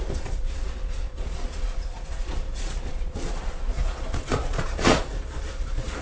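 Fabric of a collapsible photography light cube rustling and swishing as it is shaken and twisted open from its folded figure-of-eight shape, with one louder swish about four and a half seconds in.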